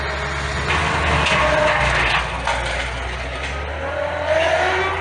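Cat skid steer loader's diesel engine running steadily as the machine pushes into brush and small trees, with several sharp cracks and snaps of breaking wood about one to three seconds in.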